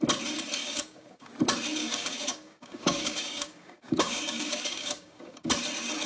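A rotary telephone dial being turned and let go five times. Each digit gives a short mechanical whirr of clicks as the dial spins back, some digits longer than others.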